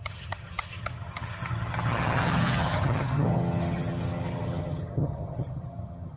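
Rally car passing at speed: engine and tyre noise build to a peak about two seconds in. The engine then holds a steady note as the car drives away, fading out near the end.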